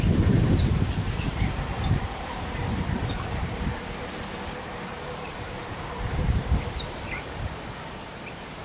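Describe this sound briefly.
Steady, high-pitched drone of insects.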